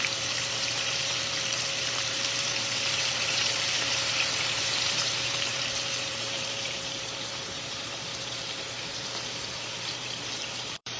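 Chicken pieces sizzling steadily in a skillet on an electric stovetop, with a faint steady hum under the sizzle that stops about seven and a half seconds in. The sound cuts out for a moment near the end.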